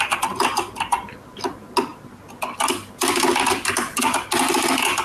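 Typing on a computer keyboard: quick, irregular key clicks in bursts, with a lull about one and a half to two and a half seconds in and a fast, dense run near the end.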